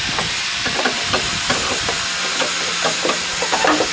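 Irregular light clicks and knocks of a clutch master cylinder being handled and fitted onto its pushrod, the loudest cluster near the end, over a steady background hiss.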